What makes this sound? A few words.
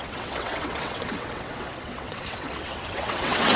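river rapids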